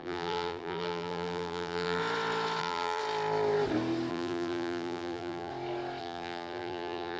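Ultra4 off-road buggy's engine pulling hard at full throttle, revs climbing, then a quick upshift about four seconds in drops the pitch and it pulls on in the next gear.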